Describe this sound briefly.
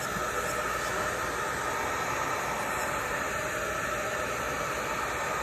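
Handheld hair dryer blowing steadily on an action figure's plastic: a constant, unchanging hiss of fan and rushing air.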